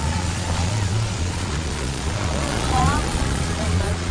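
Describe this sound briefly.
Street ambience: a steady low traffic rumble with faint voices of people talking in the background.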